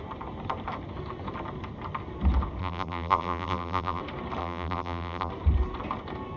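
Rain falling, with raindrops ticking irregularly on a window and the surfaces outside it. A dull low thump comes about every three seconds.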